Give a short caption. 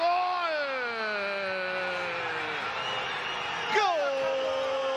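Football TV commentator's goal call: a shout falling in pitch.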